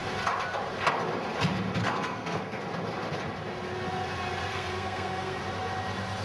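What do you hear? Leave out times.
Diesel engines of a Komatsu PC750SE-7 hydraulic excavator and a Komatsu HD605 dump truck running steadily under load.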